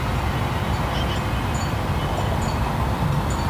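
Outdoor ambience: a steady low rumble with a few faint, short, high tinkling tones scattered through the middle and latter part.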